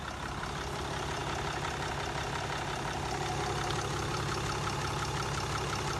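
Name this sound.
car engine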